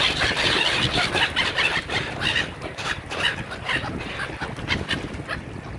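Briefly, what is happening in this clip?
A flock of waterfowl calling.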